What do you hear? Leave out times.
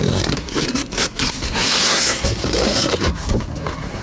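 Packing tape being ripped off a sealed cardboard shipping box and its flaps pulled open: scraping and tearing with cardboard rustle and small knocks.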